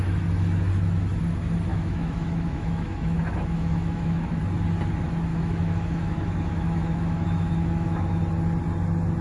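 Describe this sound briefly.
Komatsu PC400 hydraulic excavator's diesel engine running steadily under load with a low hum.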